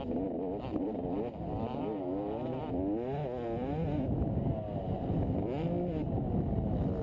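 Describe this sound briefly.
Yamaha motocross bike's engine revving up and down over and over as it is ridden hard around a dirt track.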